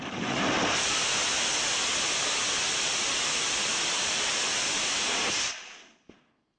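Experimental high-power rocket motor firing at liftoff from its launch tower: a loud, steady rushing hiss that builds over about a second, holds for about five seconds, then falls away quickly. A single short click follows.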